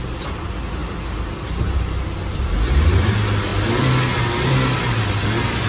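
A car engine running nearby: a low rumble that picks up about one and a half seconds in, its pitch rising and wavering as it revs.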